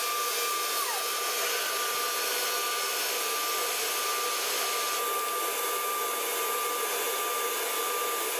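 Steady whooshing motor hum of a CNC machining centre's machinery running, with a steady high whine. About a second in, a short tone slides down in pitch.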